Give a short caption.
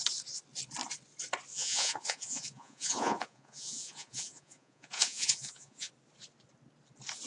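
Handmade journal pages of coffee-dyed and blue paper being turned and handled: a run of short, irregular paper rustles.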